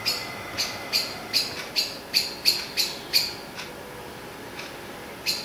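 Spotted flycatcher giving a run of short, sharp calls, about three a second. The calls stop about three seconds in and start again near the end.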